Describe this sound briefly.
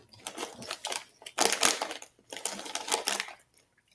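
Rap Snacks potato-chip bag crinkling in irregular bursts as a hand digs in and pulls out chips, with crunching of the chips.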